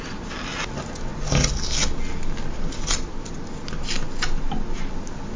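Masking tape being pulled off the roll and snipped with scissors: a few short, sharp, crackling snips, a cluster about one and a half seconds in and more, one at a time, through the second half.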